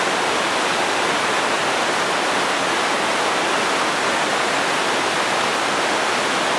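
Whitewater rapids rushing: a steady, unbroken sound of churning river water that cuts off suddenly at the very end.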